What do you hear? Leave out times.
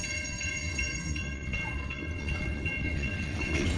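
Freight train of covered hopper cars rolling past with a steady low rumble.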